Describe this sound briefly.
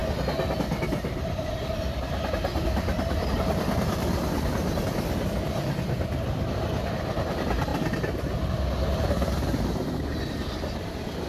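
Norfolk Southern mixed freight train's cars rolling past close by: a loud, steady noise of steel wheels on rail with a clickety-clack over the rail joints. A steady ringing tone runs through it.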